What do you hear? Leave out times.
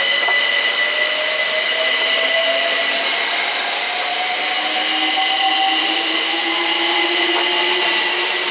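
London Overground Class 378 electric train pulling out.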